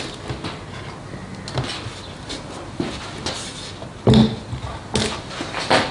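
Wooden frame parts being handled on a workbench: light clicks and taps, then one solid knock of wood against the benchtop a little past halfway, followed by two lighter knocks.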